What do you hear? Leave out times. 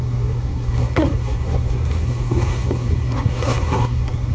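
Cardboard shoe box being opened and the sneakers handled.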